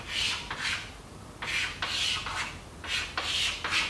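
Chalk scraping on a chalkboard in a series of short strokes as straight lines are drawn.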